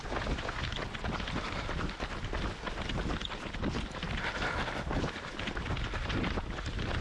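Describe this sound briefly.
Wind buffeting the microphone of a runner's body-worn action camera during a race, over the steady irregular thuds of footfalls on wet asphalt.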